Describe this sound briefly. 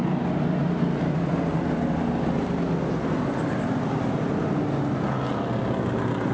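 Street stock race cars' engines running as the cars pass on the track, a loud, steady engine drone.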